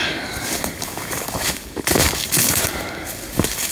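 Footsteps through dry grass and brush, with irregular crunching and sharp snaps of dry stalks and twigs underfoot.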